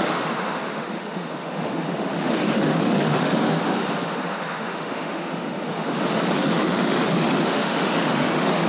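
Sea waves washing onto the beach, with two louder surges a few seconds apart.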